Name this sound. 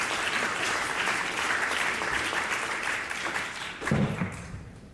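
applause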